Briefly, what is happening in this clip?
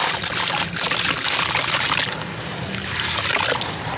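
Wet clay being squeezed and crumbled by hands in a tub of water: water sloshing and trickling, with many small gritty clicks and crackles as the clay breaks apart.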